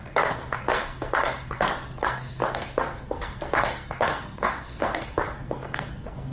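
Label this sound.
slaps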